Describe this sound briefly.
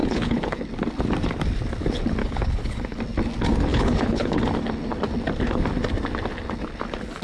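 Mountain bike riding down a rough, rocky dirt trail: wind rumbles on the microphone while the tyres crunch over dirt and stones.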